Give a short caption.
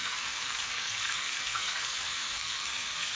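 Fish steaks frying in hot oil in a wok, a steady sizzle.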